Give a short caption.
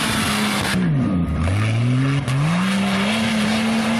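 Off-road racing buggy's engine revving hard under acceleration.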